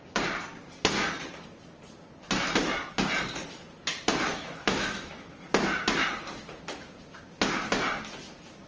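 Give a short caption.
Boxing gloves punching a hanging heavy bag in quick combinations of two to four blows.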